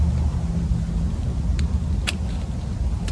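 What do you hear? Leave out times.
Hand pruning shears snipping rose stems, a handful of sharp clicks scattered through, over a steady low rumble.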